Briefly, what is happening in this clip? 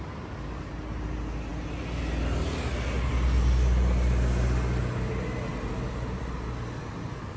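City street traffic noise.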